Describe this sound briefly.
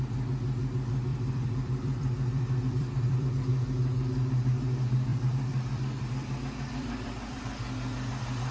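Freshly built Gen 2 Ford Coyote 5.0 L DOHC V8, swapped into a 1995 Mustang GT, idling steadily on its first run.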